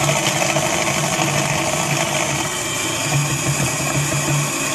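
Electric hand mixer running steadily, its beaters whipping butter, sugar and eggs into cake batter.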